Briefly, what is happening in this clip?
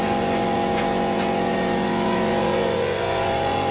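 Electric drive motor of a metal-detector conveyor belt running steadily, a constant mechanical hum made of several held tones that waver slightly in pitch.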